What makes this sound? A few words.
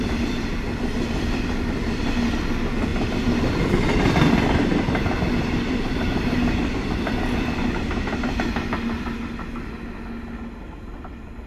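freight train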